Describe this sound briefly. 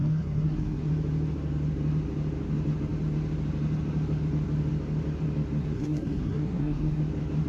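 Engine of a small fishing boat running steadily while the boat is under way.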